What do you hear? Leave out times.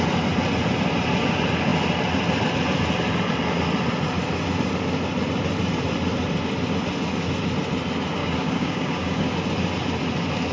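Tracked rice combine harvester running steadily under load as it cuts and threshes rice.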